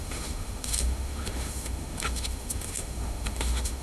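Trading cards being handled and laid one at a time onto a stack while they are counted: a few short, soft clicks of card on card, about a second apart, over a low steady hum.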